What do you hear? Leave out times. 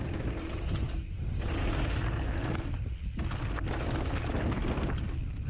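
Wind buffeting an action camera's microphone during a mountain-bike trail run, with tyres rumbling over dirt underneath.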